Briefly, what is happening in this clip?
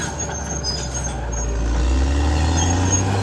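Caterpillar D6R XL bulldozer's diesel engine running hard.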